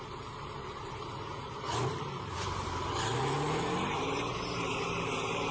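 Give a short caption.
Kirovets tractor's diesel engine running steadily.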